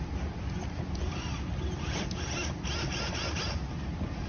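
Traxxas TRX-4M micro crawler running on its brushed motor and geared drivetrain as it crawls over rocks, with a steady mechanical whir. In the middle there is a run of quick clicks and scrapes from the tyres and chassis on the rock.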